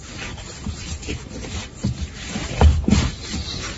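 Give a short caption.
Hands kneading brioche dough on a floured tabletop: faint rubbing, pressing and slapping.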